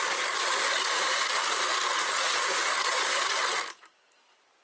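Wooden drum carder turning fast as wool fibre is fed back through it, giving a steady mechanical running sound from the drums and drive. It stops abruptly about four seconds in.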